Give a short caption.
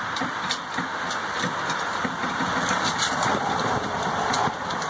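A jack being worked to raise a car door resting on it: irregular clicks and light knocks over a steady background hiss.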